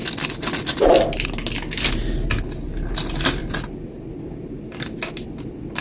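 Metal cookie cutter being pressed down through soft chickpea-flour dough on parchment paper: a run of small clicks and paper crinkles, with one dull thump about a second in, then fainter scattered clicks.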